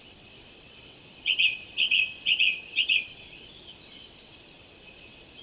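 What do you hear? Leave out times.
Birds chirping in short groups of a few quick high notes.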